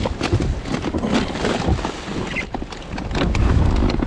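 Wind buffeting the microphone over choppy water against an inflatable boat, with many scattered short clicks and knocks. The wind rumble gusts louder near the end.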